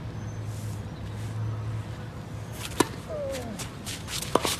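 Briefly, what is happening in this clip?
Tennis serve.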